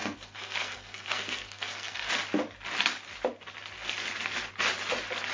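Clear plastic packaging bag crinkling and rustling as it is handled and opened, in irregular bursts. A steady low hum runs underneath.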